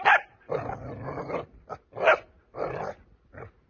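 Five-month-old puppy barking: two loud, sharp barks, one near the start and one a little past halfway, with rough growling and smaller barks between. She is frustrated, wanting the toy.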